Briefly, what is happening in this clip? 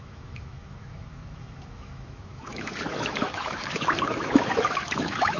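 Creek water trickling faintly.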